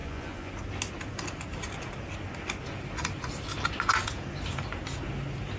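Light, scattered clicks and taps of a spring airsoft rifle's plastic and metal internals being handled and fitted by hand, with one sharper click about three and a half seconds in.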